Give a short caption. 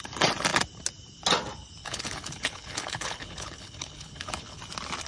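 Crinkling and rustling handling sounds with scattered small crackles.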